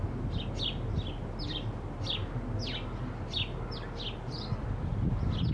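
House sparrows chirping: a steady run of short, repeated cheeps, about three a second, some sliding down in pitch.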